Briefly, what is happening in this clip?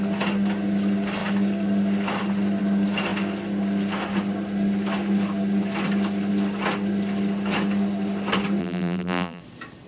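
Indesit IWD71451 front-loading washing machine turning its drum during a Cottons 60 wash.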